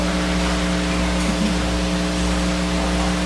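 Steady electrical mains hum with a faint hiss, holding one unchanging buzzing pitch with its overtones.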